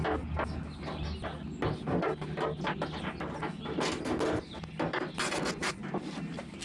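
Scattered small clicks and metallic taps from hand tools working on the fittings of a classic Mini's boot lid, coming irregularly a few times a second over a faint low hum.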